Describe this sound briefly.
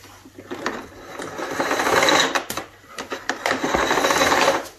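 Power cord being pulled out of the 1995 AEG Öko Vampyr canister vacuum's cord reel.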